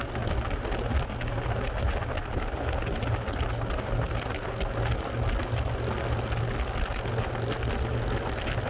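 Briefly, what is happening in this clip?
Steady rush of wind on the microphone and road noise from a vehicle moving at speed, with a deep rumble underneath.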